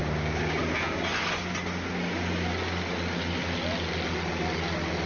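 Two diesel tractor engines, a John Deere 5310 and a Mahindra Arjun Ultra 555, running hard at full throttle under heavy load as the tractors pull against each other. The engine note shifts in pitch about a second in.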